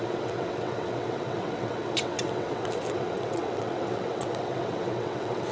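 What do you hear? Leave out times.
Washi tape and stickers being handled on planner paper: soft ticks and crinkles.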